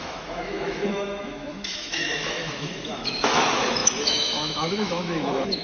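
Badminton rally in a large indoor hall: several sharp racket strikes on the shuttlecock, with players' voices calling out and echoing in the hall.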